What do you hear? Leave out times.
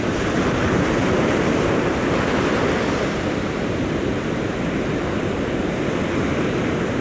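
Ocean surf breaking and washing up a sandy beach.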